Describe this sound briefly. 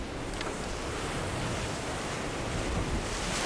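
Sea waves washing on the shore, with wind on the microphone.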